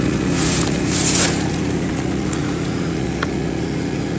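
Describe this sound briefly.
A steady mechanical hum holding several low tones, like a small engine running.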